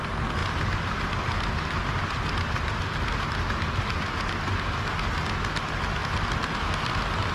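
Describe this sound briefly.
HO-gauge model trains running, a red KiHa 40 series railcar model and a train of tank wagons: a steady, even rattle of small metal wheels on the track with motor hum.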